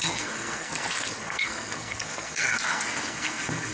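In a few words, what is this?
ladle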